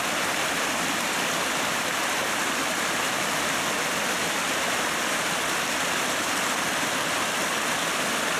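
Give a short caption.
Small brook tumbling over rocks in little cascades: a steady, even rush of splashing water.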